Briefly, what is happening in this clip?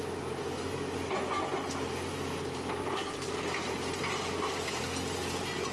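Caterpillar hydraulic excavator's diesel engine running steadily while its demolition attachment tears at a brick building, with scattered cracks and clatter of breaking masonry and falling rubble.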